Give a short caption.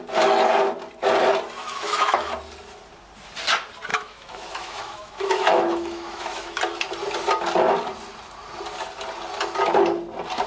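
Hand work on a seized stationary diesel engine: two short steady hisses.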